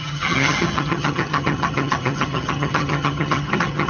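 Wire whisk beating eggs into a wet tomato sauce in an aluminium frying pan, its wires clicking rapidly against the pan at about six strokes a second, starting about half a second in, over a steady low hum.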